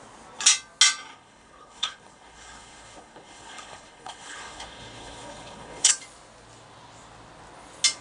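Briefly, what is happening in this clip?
Black aluminium gantry plate on plastic V-wheels slid back and forth along an aluminium extrusion, giving irregular metallic clicks and knocks. The wheels have just been snugged up on their eccentric nuts, and the plate is being run to check that they turn freely and are not too tight.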